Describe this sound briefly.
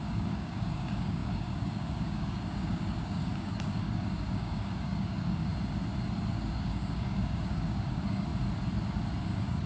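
Steady cabin noise inside a Boeing 777-300ER moving slowly back from the gate: an even low rumble with faint steady whining tones above it and a couple of faint clicks.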